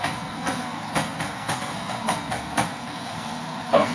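Marker writing on a whiteboard: a run of short scratchy strokes, a few a second, with a louder knock near the end.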